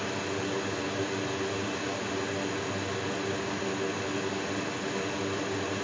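A fan or air blower running steadily: a constant rushing noise with a faint low hum, unchanging throughout.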